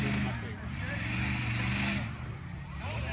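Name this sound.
truck engine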